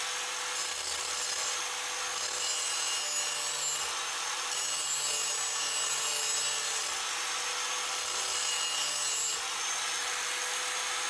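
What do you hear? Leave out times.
Angle grinder running with its disc pressed against the edge of a rusty steel lawn mower blade, a steady loud grinding of metal with an even motor whine underneath. The blade's edge is badly nicked and is being ground back down before sharpening.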